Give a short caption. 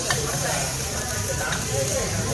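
Steakhouse dining-room sound: a steady sizzling hiss of meat cooking on hot iron, with a few sharp clinks of cutlery on dishes.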